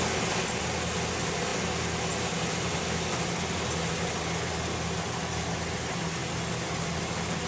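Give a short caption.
Rice harvester's engine running continuously.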